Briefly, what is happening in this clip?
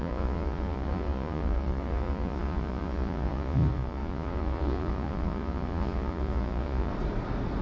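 Low-floor Bombardier Flexity Freedom light-rail tram running, its motor whine falling as it slows.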